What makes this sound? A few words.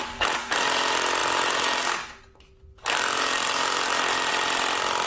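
power tool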